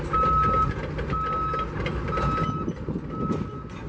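A work machine's back-up alarm beeping steadily, about one beep a second, over the low running of diesel machinery; the beeps grow a little fainter toward the end.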